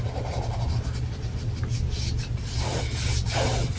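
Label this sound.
paintbrush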